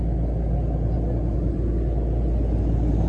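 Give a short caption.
Heavy diesel engine running steadily with a low rumble.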